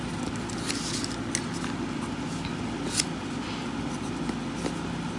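Ballpoint pen writing on paper: faint, irregular scratching strokes over a low steady hum.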